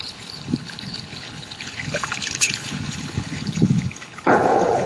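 Long-handled dip net swept through pond water: faint splashing and trickling of water. Near the end comes a sudden louder rush as the net is lifted out with its load of wet debris.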